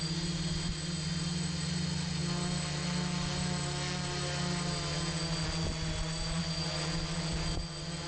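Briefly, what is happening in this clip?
Electric motors and propellers of a radio-controlled multirotor in flight: a steady buzz whose pitch wavers up and down as the throttle changes, with a thin high whine running through it.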